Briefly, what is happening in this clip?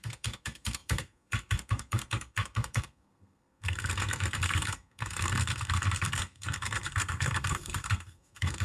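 Typing on a Koodo Gecko X 60% mechanical keyboard with Autumn Red linear switches: a fast, steady patter of keystrokes.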